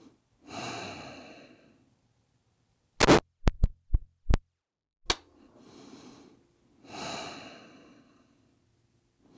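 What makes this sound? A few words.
rifle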